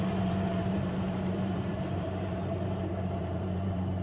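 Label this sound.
combine harvester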